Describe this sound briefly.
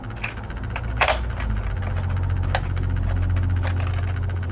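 Small clicks and taps of a clear plastic toy engine model's parts being handled and fitted together by hand.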